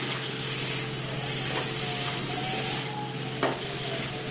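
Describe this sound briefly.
Metal spatula stirring fried potatoes and peas into masala in a metal wok.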